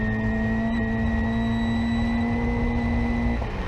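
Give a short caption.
Nissan Sentra race car's four-cylinder engine, heard from inside the cockpit, running hard under load with its pitch climbing slowly.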